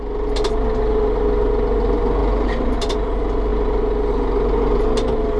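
Massey Ferguson 4610M tractor's diesel engine running steadily, heard from inside the cab, with a constant whine over a low rumble and a few light clicks.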